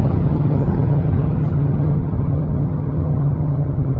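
Fokker 100 jet's two rear-mounted Rolls-Royce Tay turbofans at take-off thrust during the take-off roll: a loud, deep rumble that slowly fades as the jet speeds away down the runway.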